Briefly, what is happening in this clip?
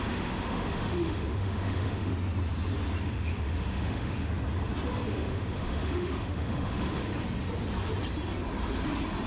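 Freight train cars rolling past at a road grade crossing: a steady rumble of steel wheels on the rails with clacking over the rail joints.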